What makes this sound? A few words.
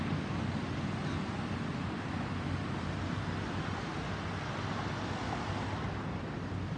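jet engine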